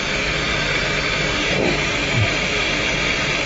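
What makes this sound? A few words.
gas torch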